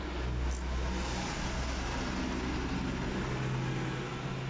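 Steady low mechanical rumble with a hum, from running machinery or traffic, with a faint small metallic click under a second in.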